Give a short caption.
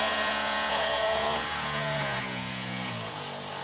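Homemade DC-motor drill in a PVC pipe housing boring into a scrap of wood. Its motor whine falls in pitch as the bit bites and rises again, louder in three spells.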